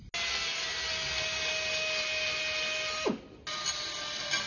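Small handheld die grinder with a long bit grinding out the intake port of a Mazda 13B rotary engine's cast-iron side housing, removing the casting lip to smooth the airflow. It starts with a steady whine and hiss, winds down in pitch and stops about three seconds in, then starts again.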